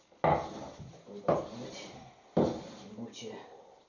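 Three heavy knocks about a second apart as stiff bread dough is kneaded by hand in an enamel basin, the basin clunking on the table with each push, each knock ringing briefly.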